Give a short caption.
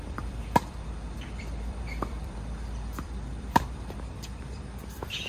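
Tennis rally: sharp pops of rackets striking the ball and of the ball bouncing, irregularly spaced.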